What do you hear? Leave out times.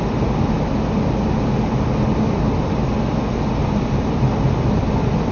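Mazda CX-3 driving at a steady speed, heard from inside the cabin: an even low drone of tyre, road and engine noise.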